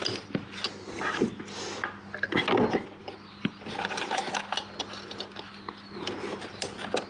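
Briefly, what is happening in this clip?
Irregular plastic clicks and knocks as ignition coils are handled and pushed back down into the spark plug wells of a 1UZ-FE V8, with a few louder knocks. A faint steady hum runs underneath.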